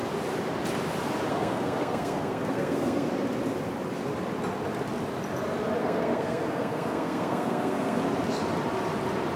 Rue des Tribunaux, Saint-Omer, France - St-Omer-Cathédrale
Cathédrale de St-Omer - intérieur
Jour de grand vent
ambiance.